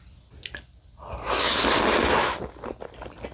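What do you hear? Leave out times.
Close-miked mukbang eating sounds.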